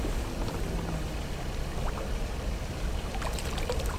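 Water lapping against the hull of a small fishing boat on a choppy lake, with a steady low rumble of wind and water. A low steady hum fades out about a second in, and there are a few faint ticks near the end.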